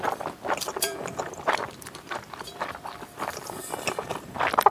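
Close-miked mouth sounds of eating spicy cold noodles (naengmyeon): wet chewing and smacking in quick irregular clicks, with a longer slurp near the end. Chopsticks clink lightly against the brass bowl.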